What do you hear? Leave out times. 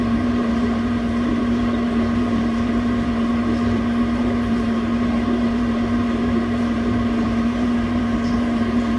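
Egg incubator running with a steady low hum and a few fainter higher whining tones.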